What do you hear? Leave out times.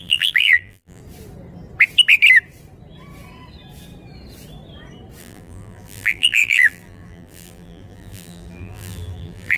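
Red-whiskered bulbul singing.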